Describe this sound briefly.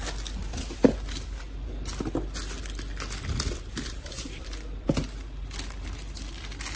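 Clear plastic shrink wrap crinkling and tearing as it is peeled off a cardboard box.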